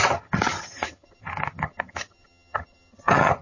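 Crepe paper rustling and crinkling as it is handled and rolled around a wire stem. It comes in several short bursts, the loudest near the end.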